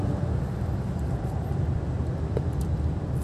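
Steady low background rumble with a few faint clicks.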